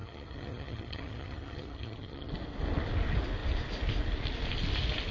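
Wind buffeting the microphone and tyre rumble as an electric BMX rolls along a tarmac lane, getting louder about three seconds in.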